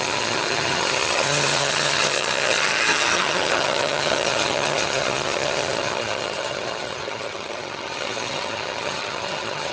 Poznan, underground parking lot - scooter
riding my scooter around the garage and the recorder. great, grainy, dense reverb.